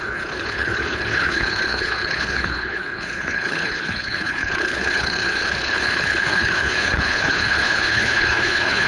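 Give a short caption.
Racing kart's engine heard from onboard at full race pace.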